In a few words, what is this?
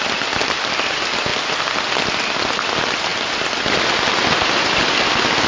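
rain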